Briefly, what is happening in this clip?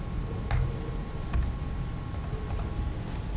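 A few scattered keystrokes on a computer keyboard.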